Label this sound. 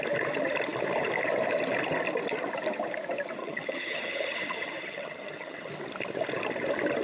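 scuba regulator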